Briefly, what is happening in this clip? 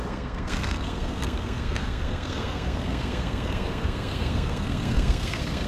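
Wind rushing and buffeting on the microphone, with the tyres of a mountain bike rolling over rough concrete, while the bike is ridden along.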